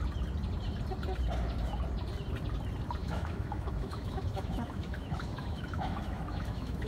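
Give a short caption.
Domestic chickens, a rooster and a hen, giving short, scattered clucks while they forage on the ground, with a few brief clicks among them.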